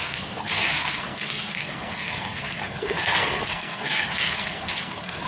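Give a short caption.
Water splashing and sloshing in repeated bursts as two Japanese black bears wrestle in a pool.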